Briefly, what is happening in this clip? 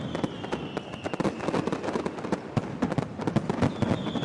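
Mascletà: strings of firecrackers going off in a dense, continuous rapid-fire barrage of bangs.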